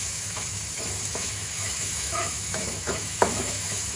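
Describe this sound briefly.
Pork strips in curry paste sizzling steadily in a wok while a spatula stirs and scrapes them. A handful of sharp knocks, the loudest sounds, come from the spatula striking the wok.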